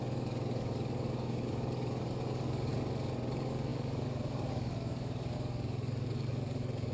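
Single-cylinder ATV engine running steadily under light throttle while the quad rides along a dirt trail, heard up close from the front rack.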